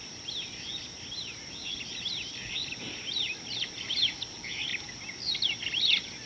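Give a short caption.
Many small birds chirping and twittering in quick, overlapping calls, over a steady high-pitched insect drone.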